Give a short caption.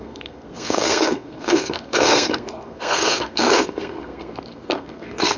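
Close-miked eating.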